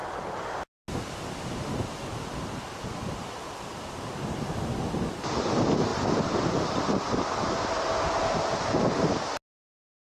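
Wind noise on the camera's microphone, a steady rushing haze that drops out for a moment about half a second in. After a cut just past the middle it comes back louder and gustier.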